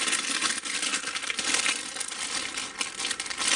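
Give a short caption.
Clear plastic bags crinkling as the plastic model-kit sprues sealed inside them are picked up and shuffled.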